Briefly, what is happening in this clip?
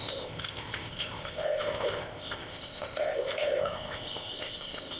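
Caged French Mondain pigeons cooing low, with wing flaps and knocks, while runs of quick, high chirping notes come and go several times.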